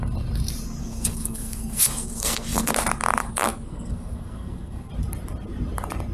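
Low, steady, muffled rumble of a freight train rolling through a grade crossing, heard from inside a car, with a run of irregular clicks and scrapes about two to three seconds in and two faint clicks later.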